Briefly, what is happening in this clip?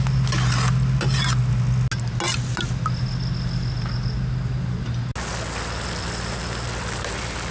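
Sugar syrup boiling in a steel wok over a wood fire: a steady bubbling hiss.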